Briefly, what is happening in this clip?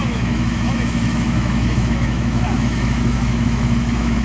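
1991 Sampo-Rosenlew 130 combine harvester working through standing winter barley: its diesel engine and threshing machinery drone on at a steady pitch.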